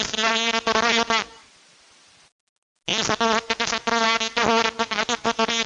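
A faint, buzzy voice-like sound with a wavering pitch, heard in two stretches with a short dropout to silence between them.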